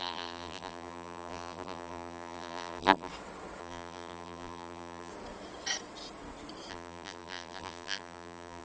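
Handling noise of a metal HMV No. 5B gramophone soundbox being picked up and turned in the fingers: light rubbing and small clicks, with one sharp knock about three seconds in and a few more clicks near the end.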